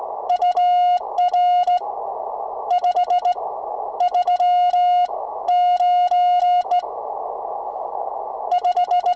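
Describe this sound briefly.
Morse code (CW) on an Icom shortwave transceiver over steady receiver hiss.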